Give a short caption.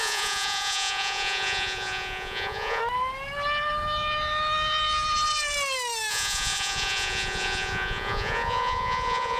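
Radio-controlled pylon racing plane at full throttle: a loud, high-pitched whine with many overtones.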